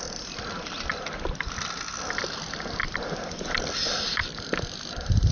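Spinning reel under load from a hooked fish, giving scattered sharp clicks over a steady high hiss. Low thuds come near the end as the reel handle is taken up again.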